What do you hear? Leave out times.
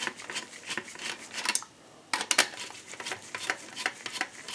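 A Phillips screwdriver is backing out the screws that hold a CPU heatsink-and-fan cooler to a motherboard, making rapid runs of small clicks and rattles with a few short pauses. The cooler's metal and plastic knock as it is worked loose and handled.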